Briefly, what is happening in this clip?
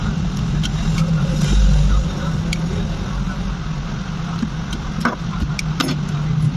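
A steady low mechanical hum, like running vehicle engines, throughout.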